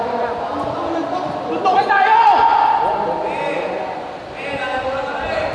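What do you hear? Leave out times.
Several men shouting and talking over one another in an echoing gym during a scuffle.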